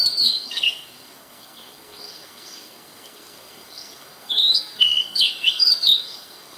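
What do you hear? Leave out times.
Oriental magpie robin singing.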